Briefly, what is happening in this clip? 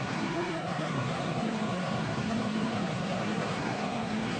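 Stand-on commercial zero-turn mower running steadily as it mows thick, overgrown grass.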